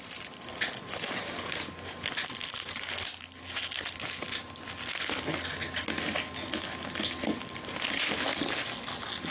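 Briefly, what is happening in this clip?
Plastic wrapping and bags crinkling and rustling as they are handled and pulled open, full of small crackles and sharp clicks.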